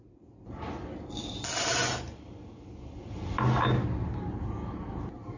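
Dry split chickpeas (chana dal) rattling and shifting in a steel vessel, in separate spells: a short hiss of grains about one and a half seconds in and a sharper clatter with a brief ring about three and a half seconds in.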